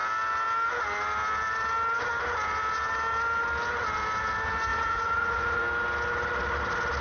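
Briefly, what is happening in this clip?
Crosskart's motorcycle engine at racing speed, heard onboard, accelerating out of a corner and down a straight.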